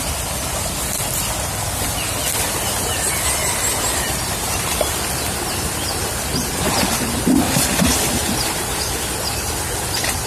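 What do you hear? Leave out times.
An adult elephant and a calf playing in muddy river water: soft sloshing and churning.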